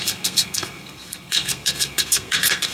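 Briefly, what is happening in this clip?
A deck of Fournier 605 playing cards being cut and handled in the hands: a quick run of sharp, irregular card clicks and snaps.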